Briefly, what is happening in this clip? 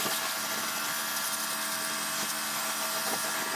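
Electric mini pressure washer (jet wash) running steadily, its motor hum under the hiss of the water jet, pre-rinsing a car.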